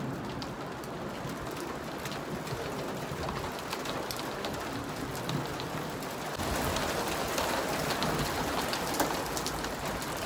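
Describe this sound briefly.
Heavy rain pouring down, with the patter of drops striking nearby surfaces.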